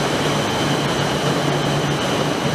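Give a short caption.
Three-layer blown film extrusion line running: a steady, loud whooshing machinery drone with a faint high whine over it.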